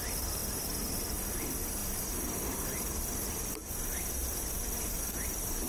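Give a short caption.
A steady, high-pitched chorus of singing insects, finely pulsing without a break.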